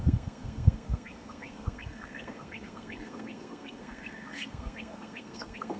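A bird calling a long run of short rising chirps, about four a second, starting about a second in, with a couple of brief steady whistles among them. A few soft low thumps come early on.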